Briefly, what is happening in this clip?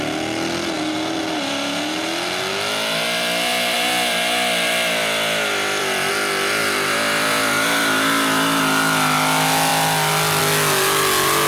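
Modified pulling tractor engines at full throttle, under load from a weight-transfer sled. The first engine's pitch climbs as it launches.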